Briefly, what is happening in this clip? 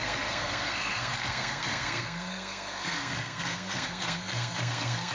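Electric blender grinding raw spice-paste ingredients (shallots, garlic, ginger, turmeric, candlenuts): the motor starts and runs steadily.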